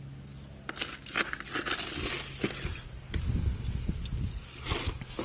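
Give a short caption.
Ice in a cooler crunching and clattering as whole sheepshead are lifted and shifted on it by hand: a run of irregular crunches and knocks.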